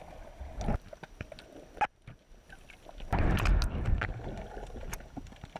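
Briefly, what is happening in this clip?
Muffled water noise picked up with the camera under the sea surface.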